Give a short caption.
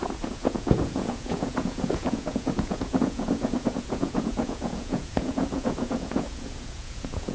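Mouth sounds of tasting beer.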